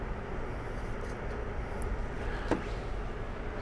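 Steady low background hum with no speech, and one faint click about three-quarters of the way through.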